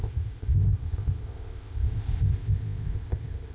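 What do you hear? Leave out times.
Footsteps on hardwood floors, heard as low, irregular thuds, with a few faint clicks.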